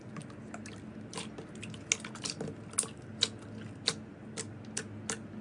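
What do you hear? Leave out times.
Hands squishing and kneading clear, wet slime in a basin: dense wet crackling and squelching.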